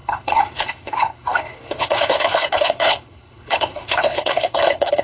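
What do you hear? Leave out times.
Metal spoon scraping and tapping inside an opened tin can, scooping out the last of the thick sweetened condensed milk.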